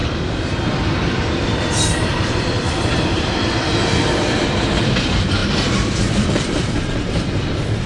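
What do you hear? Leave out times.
Double-stack intermodal train's well cars rolling past close by.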